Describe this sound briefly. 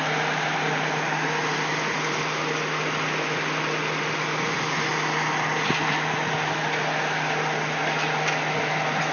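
KiHa 40 diesel railcar idling at the platform: a steady, unchanging engine hum with a low drone.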